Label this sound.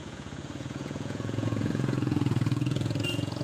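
motorcycle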